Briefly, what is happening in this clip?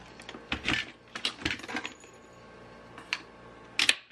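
Kitchen handling sounds at a Nespresso coffee pod machine: clinks and knocks as a small glass jar is set down on the counter and a coffee capsule is taken from its box and fitted into the machine. A string of clicks.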